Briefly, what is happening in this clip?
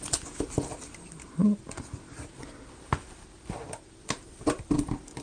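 Small plywood model-kit pieces being handled and fitted together by hand: scattered light clicks and taps.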